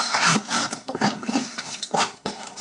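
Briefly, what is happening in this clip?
Metal fork scraping and scooping through leftover chili cheese fries in a cardboard takeaway box, in irregular strokes, with chewing sounds close to the microphone.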